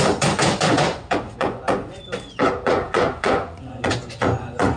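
A rapid series of sharp knocking strikes, about five a second at first, then slower and uneven. A short high whistle sounds about two seconds in.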